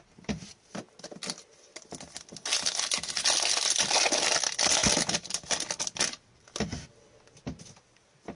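A foil trading-card pack wrapper being torn open and crinkled, loudest and densest from about two and a half to six seconds in, with scattered light taps and clicks of cards being handled before and after.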